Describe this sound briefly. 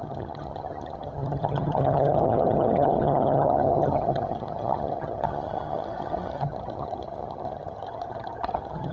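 Scuba regulator breathing heard underwater.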